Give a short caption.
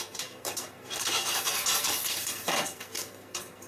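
Steel pot of freshly popped popcorn with its lid held on.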